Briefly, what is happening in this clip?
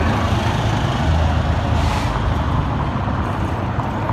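Street traffic with a vehicle engine running close by.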